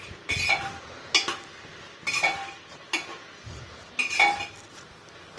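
A metal spoon scraping and clinking against the inside of an aluminium pressure cooker as diced vegetables are stirred, a sharp clink with a short ring roughly once a second.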